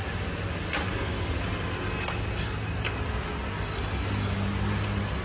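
A few sharp clicks and knocks, about a second apart, as plastic Yamaha Yaz motorcycle body panels are turned over and set together, over a steady low vehicle rumble.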